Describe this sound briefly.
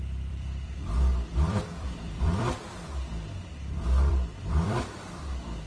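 Mercedes-AMG E43's 3.0-litre twin-turbo V6 exhaust.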